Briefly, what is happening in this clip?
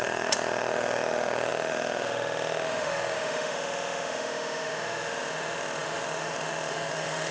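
Meat Your Maker vacuum sealer's pump running steadily on the moist-food setting, drawing the air out of a bag of marinated meat.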